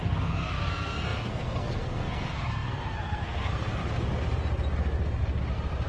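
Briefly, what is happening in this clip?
Street traffic: a steady rumble of motor vehicles, with scattered short higher tones over it.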